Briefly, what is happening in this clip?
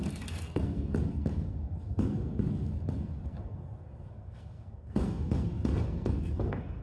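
Irregular thuds and taps as large floor tiles are knocked down and levelled into the mortar bed.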